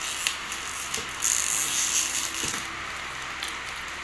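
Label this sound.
plastic packaging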